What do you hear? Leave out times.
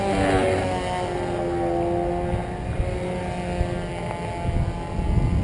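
RC flying wing's 1450 kv electric motor and 9x4 slow-fly propeller buzzing as the plane flies past.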